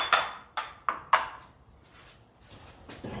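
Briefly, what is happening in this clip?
Kitchen work sounds.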